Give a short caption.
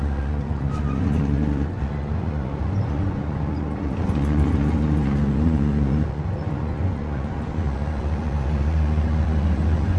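Heavy diesel dump truck's engine heard from inside the cab, pulling along the road.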